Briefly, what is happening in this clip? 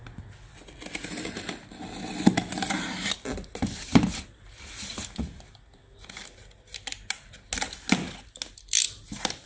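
Hands handling tools, a car radio head unit and a cardboard box on a wooden workbench: scattered clicks, knocks and scrapes.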